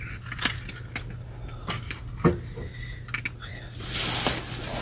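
Light scattered clicks and small rustles of dog treats being handled from a small metal dish, over a steady low hum. A louder rustle sets in about four seconds in.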